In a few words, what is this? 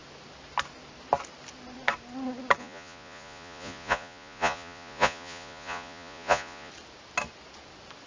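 hatchet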